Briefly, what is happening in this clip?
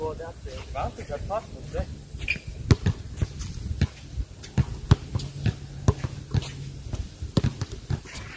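Basketball bouncing and being dribbled on an outdoor asphalt court, heard as sharp, irregular thuds, with players' footsteps in between.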